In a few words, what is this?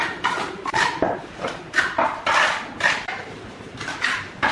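trowel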